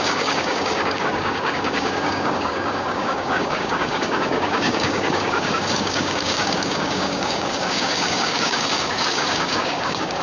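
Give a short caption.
A dog panting.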